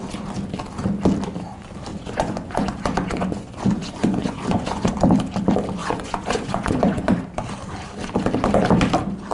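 Wooden spoon stirring thick pancake batter in a stainless steel bowl: irregular knocks and scrapes of the spoon against the metal, coming faster in the second half.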